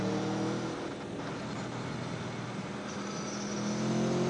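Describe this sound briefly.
Aprilia Tuono V4 1100's V4 engine pulling hard out of a bend.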